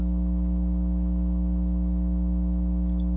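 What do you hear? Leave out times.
Steady electrical mains hum with buzzing overtones, unchanging throughout.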